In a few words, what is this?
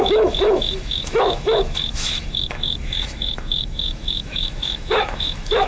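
dog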